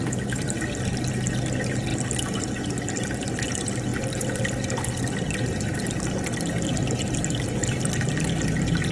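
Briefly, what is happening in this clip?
Aquarium water bubbling and trickling steadily from a stream of air bubbles and the filter, with many small crackles.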